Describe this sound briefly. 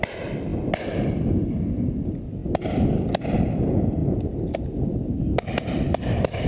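Wind buffeting a head-mounted camera's microphone, a steady low rumble, with a scatter of sharp clicks throughout.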